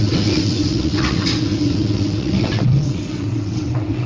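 A steady low hum with one short, dull knock about three seconds in.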